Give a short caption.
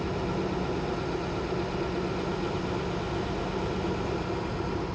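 Chevrolet Duramax 6.6-litre turbo diesel engine of a shuttle bus idling, heard up close from under the chassis as a steady drone with a low hum.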